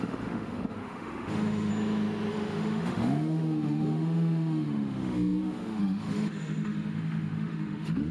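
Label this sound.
car engine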